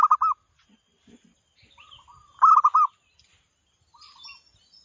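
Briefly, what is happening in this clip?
Zebra doves (perkutut) cooing.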